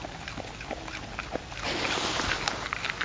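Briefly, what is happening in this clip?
A dog chewing carob pods, with faint, irregular crunches and clicks of its teeth on the hard pods.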